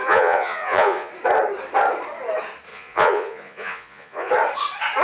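Dog barking in a quick, uneven series of short barks and yips, about two a second.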